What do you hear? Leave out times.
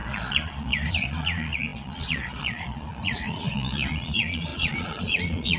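Many songbirds chirping and calling at once: a dense chorus of quick high chirps and short downward sweeps.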